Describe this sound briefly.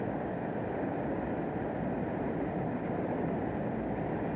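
Steady rushing noise of a boat under way on a river: water washing past the hull, with the boat's engine running underneath.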